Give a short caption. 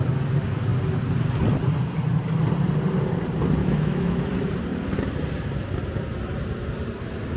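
Street traffic: cars and motorcycles running past.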